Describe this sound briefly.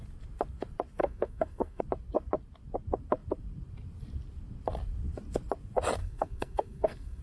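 Kitchen knife rapidly chopping garlic and red chili peppers on a wooden cutting board.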